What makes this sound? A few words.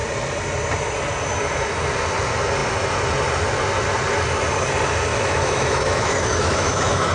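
oil burner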